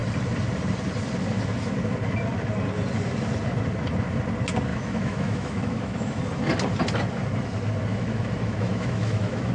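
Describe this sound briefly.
Towboat's engines running steadily at slow maneuvering speed, an even low hum.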